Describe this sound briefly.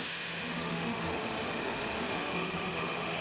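Washington Metro subway trains in an underground station: a steady rumble with wheel squeal and motor whine that glides up and down in pitch, as a Breda 2000 series train pulls in and stops.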